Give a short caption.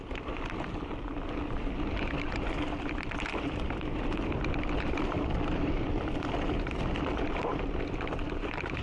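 Mountain bike ridden fast down a dirt and gravel forest trail: the tyres crunch over the ground, with frequent sharp clicks and rattles from the bike over bumps and a low rumble of wind on the rider's camera. A steady buzz runs under it.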